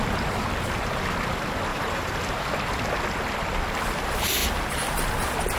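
Steady low outdoor background noise, with one brief hiss about four and a half seconds in.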